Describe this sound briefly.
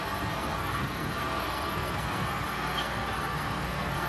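Crane engine running steadily as it holds and lifts a large timber-frame section, a constant mechanical hum.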